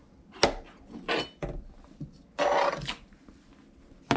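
Handling noise at a kitchen counter: a few short knocks and rubbing sounds, the loudest a scraping rustle lasting about half a second just past the middle.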